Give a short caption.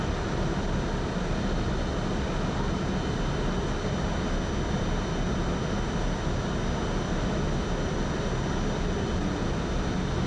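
Staten Island Railway train running steadily between stations, a continuous rumble of wheels and running gear with faint steady high tones above it, as heard on board.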